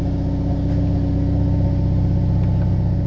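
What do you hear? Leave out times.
Hyundai i30N's turbocharged 2.0-litre four-cylinder engine idling steadily from a cold start while warming up, heard from inside the cabin.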